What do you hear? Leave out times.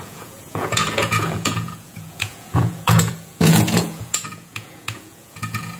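Small tools and multimeter test probes being picked up and set down on a workbench: irregular light clicks and knocks.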